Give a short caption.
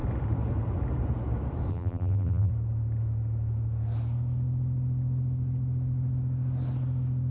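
A car's engine and tyres heard while driving at a steady speed: a loud, low, steady drone over road noise.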